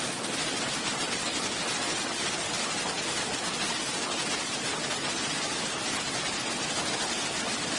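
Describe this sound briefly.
Waterfall: water falling steadily into a pool, an even rushing noise that does not change.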